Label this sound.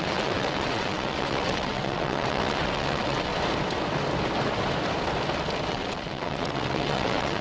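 rain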